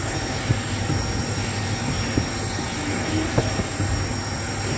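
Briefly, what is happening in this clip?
Mashed potato and flour dough being stirred in a bowl, with a few light knocks of the utensil against the bowl, over a steady whirring hum.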